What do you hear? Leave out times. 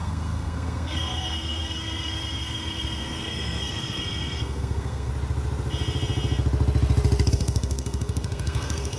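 Crawler bulldozer's diesel engine running steadily under load as it pushes soil, with road traffic passing.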